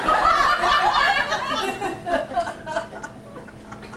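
Audience laughing, dying down over the last couple of seconds.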